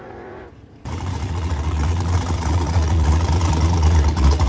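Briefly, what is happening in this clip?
Fox-body Ford Mustang drag car's engine held at high revs through a burnout.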